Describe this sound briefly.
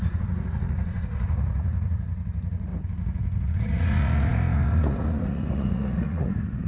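Ski-Doo snowmobile engine running steadily.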